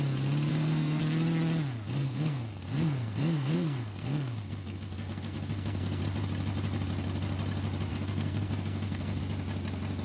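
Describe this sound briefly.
Saito FG-60R3 three-cylinder four-stroke petrol radial model aircraft engine running with its propeller turning.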